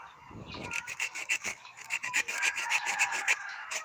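A small hacksaw-type blade sawing through a rooster's leg spur in quick back-and-forth strokes, several a second, in short runs with brief pauses.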